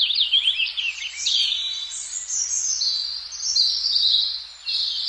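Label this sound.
bird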